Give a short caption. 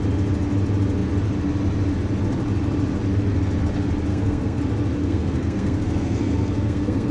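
New Holland tractor's diesel engine running steadily under load as it drives across rough grass, heard from inside the cab as an even drone.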